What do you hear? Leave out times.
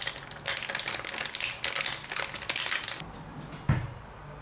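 Hands washing rice in a rice cooker's inner pot: bursts of grainy, crinkly swishing as the grains are rubbed in the water.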